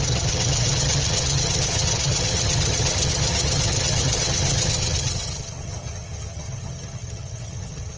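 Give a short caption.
Railroad motorcar (speeder) engine running steadily as the car moves slowly along the track, a loud low drone.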